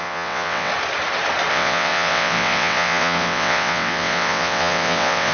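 O gauge model freight cars rolling along the layout's track: a steady rolling rumble with faint clicks from the wheels. It cuts off suddenly near the end.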